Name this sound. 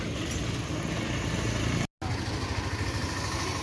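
motorcycle engine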